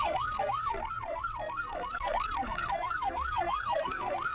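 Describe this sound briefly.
Police siren, loud, first in a two-tone hi-lo pattern.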